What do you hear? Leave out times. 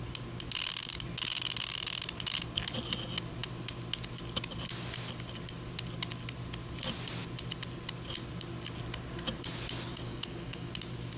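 Micro RC car being tested in the hand.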